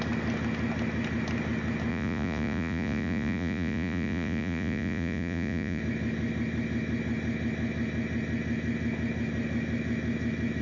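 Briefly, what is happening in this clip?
Loud, steady buzzing drone with a fast pulsing rumble under a high whine.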